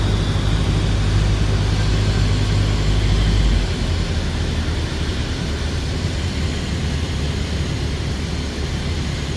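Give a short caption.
Single-engine light aircraft's piston engine and propeller droning steadily inside the cockpit.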